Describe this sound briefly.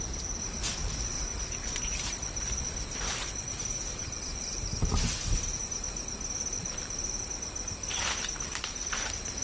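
Night insects chirring in one steady high tone.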